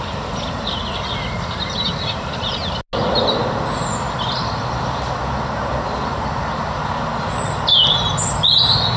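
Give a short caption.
Waterside park ambience: small birds chirping and singing over a steady low background hum, broken by four brief dropouts.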